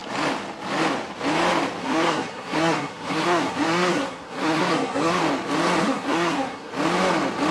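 Food processor running, blending a pesto of greens, almonds and olive oil. The motor's pitch rises and falls about twice a second, and it winds down at the very end.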